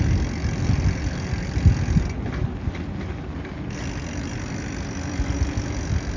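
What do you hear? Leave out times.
Bicycle rolling over paving stones: a steady tyre rumble and rattle, with gusty wind on the microphone.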